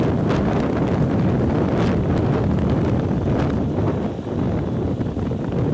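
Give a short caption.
Wind buffeting the microphone of a moving motorcycle: a loud, steady low rush, with a few brief sharper gusts.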